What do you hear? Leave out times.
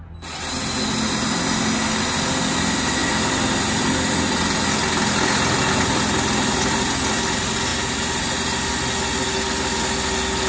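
Electric drill running steadily, starting a hole through the outrigger's runner rail.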